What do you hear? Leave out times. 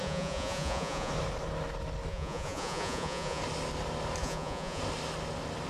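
MacGregor 26M's outboard motor running steadily at speed under power while towing a water skier: a steady drone with a rush of wind and water noise over it.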